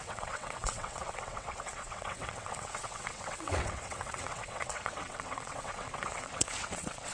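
Peeled boiled eggs frying in hot oil in an iron kadai: a steady, dense crackling and bubbling, with a few louder pops, one about halfway and one near the end.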